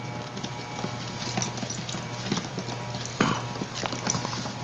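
Chorkie puppies' claws clicking on a hardwood floor: faint, scattered taps, the loudest about three and a half seconds in.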